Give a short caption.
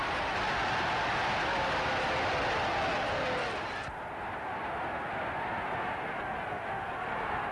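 A large fight crowd shouting and cheering in a dense, continuous roar.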